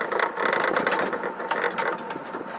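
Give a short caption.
Miniature-railway train running along narrow-gauge track: a steady mechanical rattle and clatter of wheels on rails, with a few brief high squeaks.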